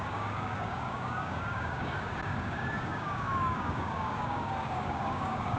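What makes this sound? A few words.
police siren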